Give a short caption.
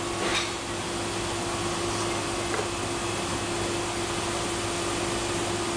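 Steady hum and rushing noise of commercial kitchen machinery, with a constant low tone.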